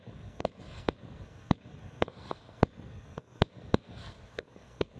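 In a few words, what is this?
firework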